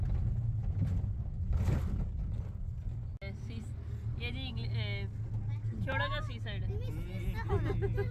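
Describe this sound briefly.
Steady low rumble of a car driving on an unpaved dirt road, engine and tyre noise heard from inside the cabin.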